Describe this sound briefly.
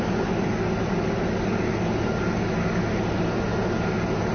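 John Deere T670i walker combine harvester running steadily under load while cutting wheat: a constant engine and machinery drone with a faint high whine that comes and goes.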